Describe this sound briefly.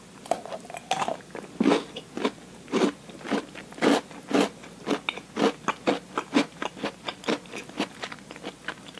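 Close-miked biting and chewing of a thick milk chocolate bar with Oreo cookie filling: a long run of sharp crunches and clicks, thinning out briefly a couple of times.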